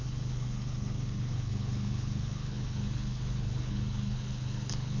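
Steady low machine hum, like a motor running, with one short faint click near the end.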